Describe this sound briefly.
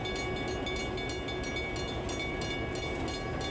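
Diesel freight locomotives, an EMD GP10 and Alco M420s, passing slowly with their engines running, while a grade-crossing warning bell rings steadily.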